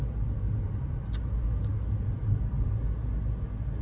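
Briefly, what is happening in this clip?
Steady low road rumble of a moving car heard from inside the cabin: tyre and engine noise while driving, with a few light ticks.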